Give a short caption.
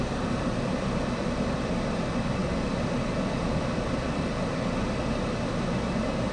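Car engine idling at a standstill: a steady low rumble, heard from inside the cabin.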